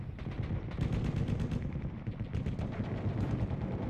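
Boeing CH-47 Chinook tandem-rotor helicopter in flight, its rotor blades beating in a rapid, steady chop over a low drone.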